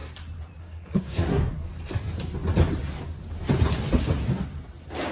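Cardboard boxes being shifted off a stack and set down, with irregular soft knocks, thuds and scraping.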